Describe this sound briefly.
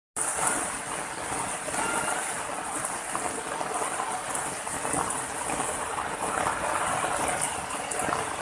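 Water running steadily over rocks.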